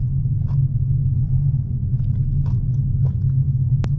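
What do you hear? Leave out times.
Steady low drone of the ferry Ishikari's engines and hull vibration under way, heard inside a cabin. Light clicks of chopsticks on a wooden bento box and a few short rustles sit on top of it.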